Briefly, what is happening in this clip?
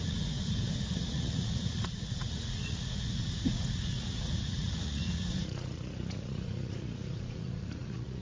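Outdoor ambience.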